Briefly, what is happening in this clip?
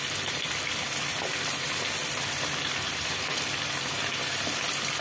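Chicken fillet pieces deep-frying in hot oil in a wok: a steady sizzle with scattered pops and crackles.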